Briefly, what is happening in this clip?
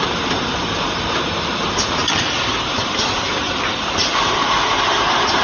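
Automatic 20L bottle filling and capping line running: a steady mechanical hum from conveyors and machinery.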